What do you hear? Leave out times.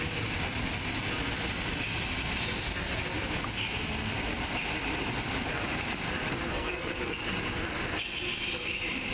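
Passenger coaches of a locomotive-hauled train rolling past close by, a steady loud rumble of wheels on rails with repeated clicks over the rail joints.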